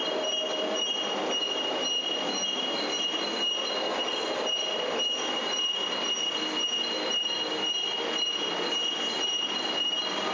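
Industrial metal-ware degreasing and washing line running: a steady metallic rattle and clatter with a constant high whine over it.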